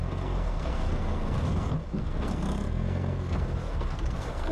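Land Rover Defender 90's engine running at low revs while it crawls off-road, the engine note shifting slightly as the throttle changes.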